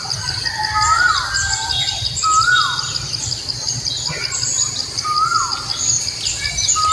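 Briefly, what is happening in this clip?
Forest ambience.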